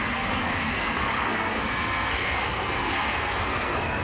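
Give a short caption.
Airbus A330-200's two Rolls-Royce Trent 700 turbofans at takeoff thrust as the airliner rolls, rotates and lifts off.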